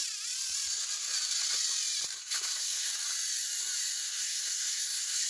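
Small electric motors of battery-powered Thomas & Friends toy trains whirring under load as the engines push against each other, the whine wavering, with scattered light clicks from wheels and plastic track. The sound cuts off suddenly at the end.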